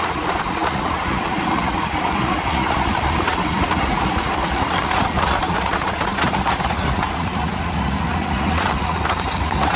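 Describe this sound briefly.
Auto-rickshaw engine running steadily while under way, with road and wind noise coming through the open side and light rattles.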